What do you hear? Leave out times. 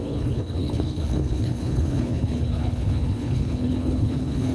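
Motor vehicle engine running steadily under way.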